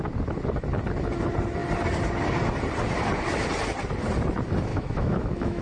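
Passenger train running at speed, heard from inside a carriage: a steady rumble with the rattle and clatter of wheels on the rails. A faint steady hum joins in around one and a half seconds in.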